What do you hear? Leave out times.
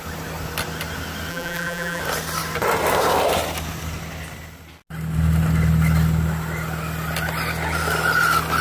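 Team Associated T4 electric RC stadium truck, with a brushless motor, driving on a dirt trail, its tyres running over loose dirt.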